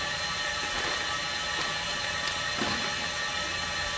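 Vacuum unit running steadily, a constant hiss with a faint high whine, drawing the air out of an inflated pipe-repair packer through its push hose so the packer can be pulled out. A few light rustles and knocks come from the fiberglass repair mat being handled.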